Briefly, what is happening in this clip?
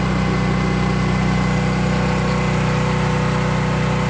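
Honda gas engine on a soft wash skid running steadily, turning its directly coupled diaphragm pump.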